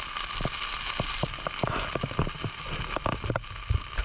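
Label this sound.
rain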